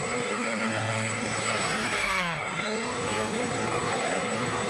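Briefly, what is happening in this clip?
Electric motor and propeller of a Volantex Phoenix 1600 motor glider running under power, a steady whine with high tones over a rush of air.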